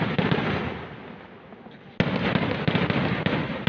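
Fireworks barrage (Kerala vedikettu): a volley of rapid loud bangs breaks out just after the start and dies away into a crackling rumble. A second volley of sharp reports follows about two seconds in.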